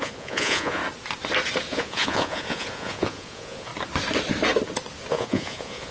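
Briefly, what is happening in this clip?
Paperback book being leafed through and handled: paper pages rustling on and off, with a few sharp clicks and taps.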